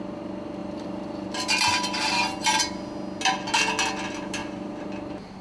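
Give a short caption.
Metal clinking and scraping as the segmented sealing and scraper rings of a MAN B&W two-stroke engine's piston-rod stuffing box and their wire springs are worked loose with a hand tool and set down on the work table: a rattle of quick clinks early on.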